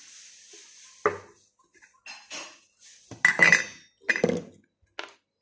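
Clinks and knocks of small bottles and a small stainless steel pot being handled and set down on a wooden tabletop: about half a dozen separate clatters, the loudest a little past the middle.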